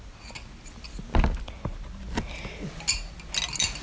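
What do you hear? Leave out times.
Coloured pencil scratching on a paper card in quick back-and-forth strokes.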